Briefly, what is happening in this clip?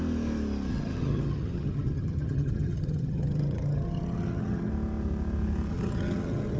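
Can-Am ATV engine running under load, its pitch rising and falling as the throttle is opened and eased.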